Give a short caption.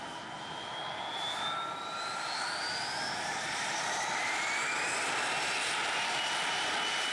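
Bombardier CRJ-900's rear-mounted GE CF34 turbofan engines running at low power.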